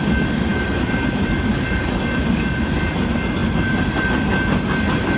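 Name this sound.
freight train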